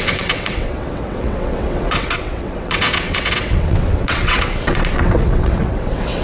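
Whiteboard duster rubbing across the board in four brisk wiping strokes, each about half a second long, with a fainter fifth stroke near the end.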